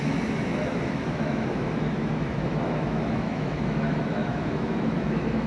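Steady rumble and hum echoing in an underground railway station, with no single event standing out.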